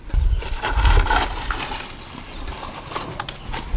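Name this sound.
handling noise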